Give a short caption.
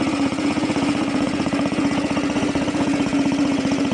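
Small air-cooled engine of a homemade walk-behind tractor running wound up with a steady, rapid firing beat as the machine is driven; the engine has to be kept at high revs to keep it from dying out.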